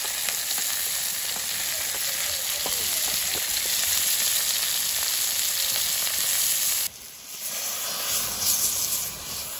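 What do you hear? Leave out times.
Sliced onions sizzling steadily in hot oil in a wide pan, stirred now and then with a spatula.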